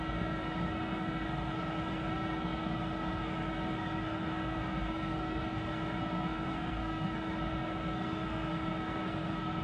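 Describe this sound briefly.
Monarch 10EE lathe's electric drive humming steadily with the spindle stopped, several fixed tones held without change. A few faint metallic clicks come from the chuck key as the aluminum stock is clamped in the three-jaw chuck.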